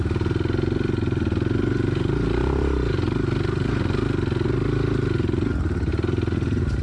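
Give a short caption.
Enduro dirt bike engine running under way on a dirt trail, its note rising and falling with the throttle.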